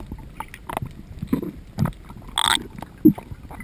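Underwater knocks from a freediver pulling hand over hand along a dive rope, picked up through the camera's waterproof housing, roughly one every half second. There is a brief high squeak a bit past the middle, and the loudest knock comes near the end.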